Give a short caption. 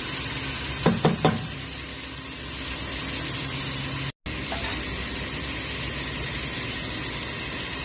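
Chicken pieces sizzling steadily in hot oil in a large pan while a wooden spatula stirs and turns them. The spatula knocks against the pan now and then.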